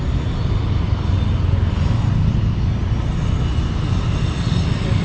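Steady low rumble of city traffic and vehicles.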